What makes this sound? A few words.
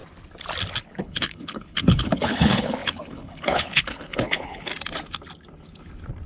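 kayak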